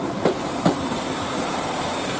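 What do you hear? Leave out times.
Electric multiple-unit passenger train running over the junction pointwork, its wheels clacking over the rail joints and crossings, often in pairs.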